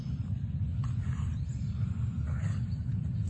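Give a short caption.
Audio of an outdoor phone video: a steady low rumble on the microphone, with faint, scattered higher sounds above it.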